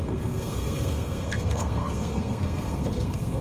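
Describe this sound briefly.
Steady low outdoor rumble.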